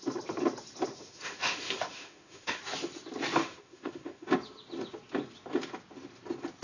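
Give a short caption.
Irregular light clicks, taps and scraping of metal hand tools as a fastener is started by hand with a long socket extension.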